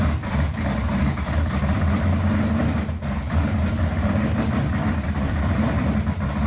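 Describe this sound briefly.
Chevrolet LS376/525 6.2-litre V8 crate engine in a restomodded 1965 Impala idling steadily.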